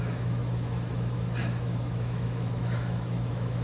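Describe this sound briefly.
A steady low hum throughout.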